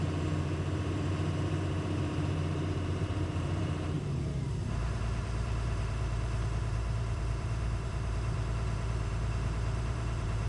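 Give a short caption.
Cat 315C L excavator's diesel engine running steadily, heard from inside the cab.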